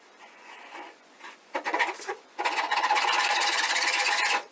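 Hacksaw cutting a wooden block: a couple of short starting strokes, then steady rasping back-and-forth sawing from about halfway in, with a brief break near the end.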